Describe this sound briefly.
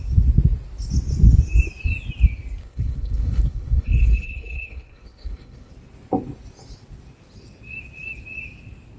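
Wind gusting on the microphone.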